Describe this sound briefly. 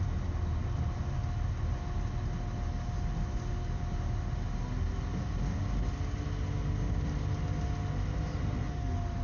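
Moving train heard from inside a passenger carriage: a steady running rumble with a thin, steady whine over it.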